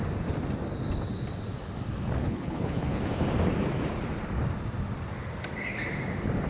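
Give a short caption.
Onboard noise of a go-kart driving fast around an indoor track: the kart's steady running noise with wind buffeting the microphone.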